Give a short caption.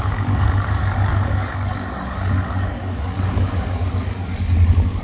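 Cessna 182 Skylane's single piston engine and propeller droning steadily at reduced power on final approach, with a strong low rumble.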